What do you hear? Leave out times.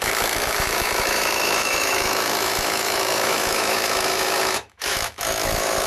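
Cordless impact wrench hammering hard, pushing a bearing separator down to try to pull a wheel bearing's inner race off a VW Rabbit front spindle, without moving it. A few short blips come first.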